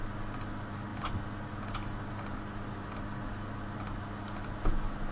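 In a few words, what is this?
computer mouse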